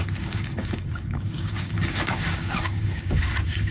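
Mini goldendoodle puppies licking and nibbling at an offered hand: soft scattered clicks, scrapes and rustles, with one sharper click about two seconds in.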